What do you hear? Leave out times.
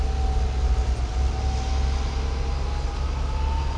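Diesel engine of farm machinery running steadily.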